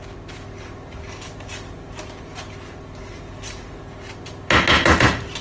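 A spoon spreading a granola mix of oats and nuts across a parchment-lined baking tray: faint, scattered scrapes and rustles. About three-quarters of the way in comes a brief, loud clatter of several knocks against the tray.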